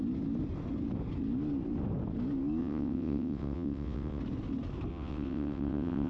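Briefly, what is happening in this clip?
Beta RR enduro motorcycle engine running hard, its pitch rising and falling repeatedly as the throttle is opened and closed.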